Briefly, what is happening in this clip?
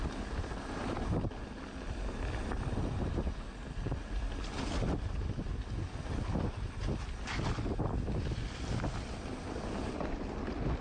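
Wind rushing over the microphone of a camera riding along on a mountain bike, with tyre noise from the trail and frequent knocks and rattles from the bike over rough ground.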